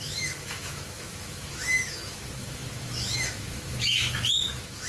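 Young hill myna babbling: short rising-and-falling calls about every second and a half, with two louder ones close together just past the middle. This is a juvenile myna's babbling stage as it learns to mimic speech.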